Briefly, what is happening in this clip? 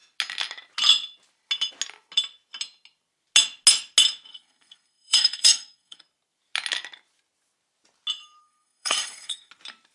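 Hand hammer driving a square drift through a punched hole in red-hot iron bar on the anvil, sizing the square hole.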